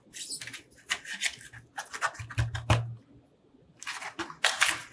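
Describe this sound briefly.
Paper-card backing of a flash drive's blister pack being torn and peeled apart in several separate rips.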